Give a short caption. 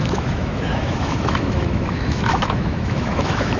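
Steady wind noise buffeting the microphone over a shallow flowing river, with a few faint ticks.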